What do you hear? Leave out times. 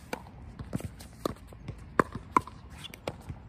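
Pickleball paddles striking a hard plastic ball in a fast volley exchange at the net.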